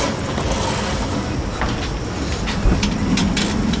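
Wind blowing across the microphone and the loose jib's sailcloth rustling, with a few short sharp clicks.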